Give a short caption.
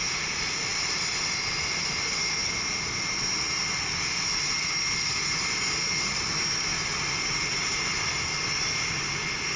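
Jet aircraft engines running on an aircraft carrier's flight deck: a steady high-pitched whine over a continuous rushing noise.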